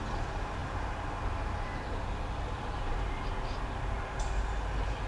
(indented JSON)
{
  "title": "Kelmė, Lithuania, through the window",
  "date": "2019-06-12 10:10:00",
  "description": "listening to the city through open window of residency house",
  "latitude": "55.63",
  "longitude": "22.94",
  "altitude": "131",
  "timezone": "Europe/Vilnius"
}